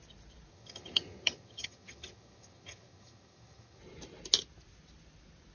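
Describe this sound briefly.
Hand-handling noise close to the microphone.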